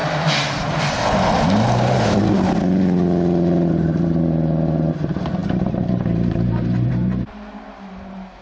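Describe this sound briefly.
Rally cars driven hard on a gravel stage, one after another.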